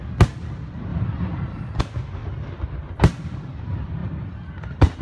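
Aerial firework shells bursting overhead: five sharp bangs at uneven gaps of one to two seconds, each ringing out briefly, over a steady low rumble.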